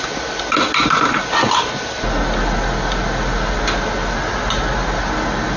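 A quick cluster of small sharp clicks about a second in, as the metal tips of soldering tweezers tap against a surface-mount transistor and the circuit board. About two seconds in, a faint steady low hum sets in.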